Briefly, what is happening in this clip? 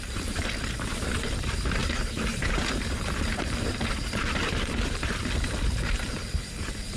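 A 2020 Norco Torrent HT S2 steel hardtail mountain bike rattling and clattering as it rides down a rough, rocky trail: a continuous run of metallic clinks and knocks from the bike, with a low rumble underneath.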